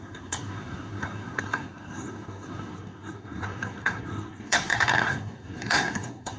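Scattered light clicks and taps of a seashell and paintbrush being handled on a wooden tabletop while the shell is brushed with white paint, with a short scraping rustle about five seconds in and a sharper click just before six.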